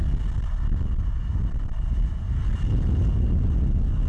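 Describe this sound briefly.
Embraer 170's GE CF34 turbofan engines running at low taxi power.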